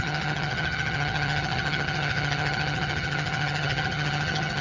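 Small engine of a motorized outrigger boat running steadily under way: a rapid, even chugging with a steady whine above it.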